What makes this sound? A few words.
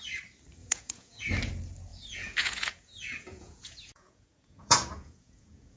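bird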